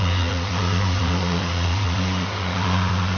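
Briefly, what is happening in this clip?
Power sander running steadily with 240-grit paper over cured body filler on a car panel.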